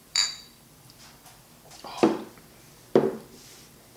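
Two beer-filled pint glasses clinking once in a toast, a short high ringing chink. About two seconds later come two louder knocks a second apart as the glasses are set back down on the wooden table.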